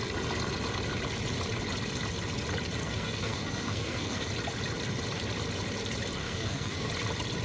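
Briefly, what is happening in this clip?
Water trickling and splashing steadily around a small anchored boat.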